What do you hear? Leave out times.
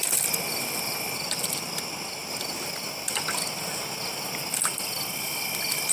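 Crickets and other insects trilling steadily, a high thin chorus, with about eight sharp clicks scattered through.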